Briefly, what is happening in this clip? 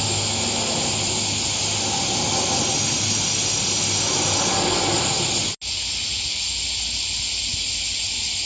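Cicadas droning in a steady, high-pitched summer chorus, broken by three brief dropouts.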